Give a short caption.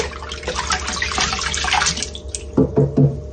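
Hands sloshing raw chitterlings around in a stainless steel sink full of water, with splashes and water dripping as handfuls are lifted out.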